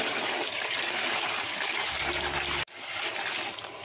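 Tap water running and splashing onto peeled red onions in a bowl as they are rinsed. About three seconds in the sound drops suddenly and carries on more quietly.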